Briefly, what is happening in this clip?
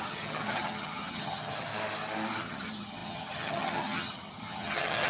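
T-Rex 450 electric RC helicopter in flight: a steady high-pitched motor whine over the chop of the spinning rotor blades. The sound swells and changes pitch several times as the helicopter swoops past.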